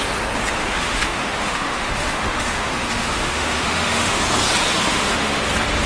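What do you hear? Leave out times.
City road traffic on snow-covered streets: a steady noise of tyres and engines, with several vehicles swelling past one after another.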